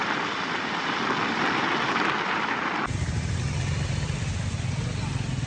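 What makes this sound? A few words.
motorcycle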